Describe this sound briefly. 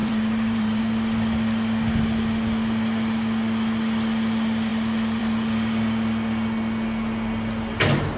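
Lifting machinery of a bascule bridge humming steadily as the deck is raised.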